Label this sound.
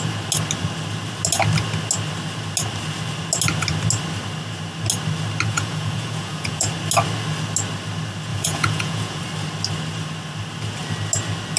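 computer mouse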